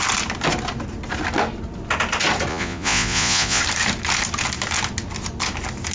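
Sealed foil trading-card packs being shuffled and stacked by hand: irregular light clicks and taps as the packs knock together.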